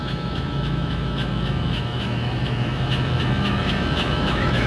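Electric hair clipper running with a steady hum as it cuts short hair at the side of the head.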